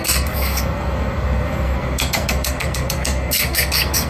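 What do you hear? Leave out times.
Eurasian blackbird giving its rattling alarm call.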